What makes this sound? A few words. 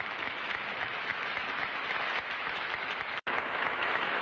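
audience applause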